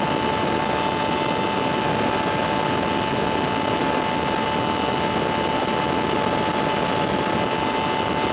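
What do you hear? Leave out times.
Weedhopper ultralight's two-stroke engine and propeller running at a steady cruise setting in flight, a constant drone heard from the open pilot's seat.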